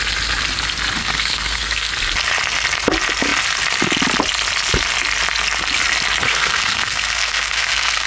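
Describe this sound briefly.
Thick wagyu steak sizzling on a grill grate over a campfire: a steady frying hiss with a few sharp crackles.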